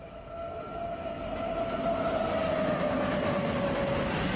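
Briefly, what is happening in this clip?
A long freight train of covered wagons running past a station platform.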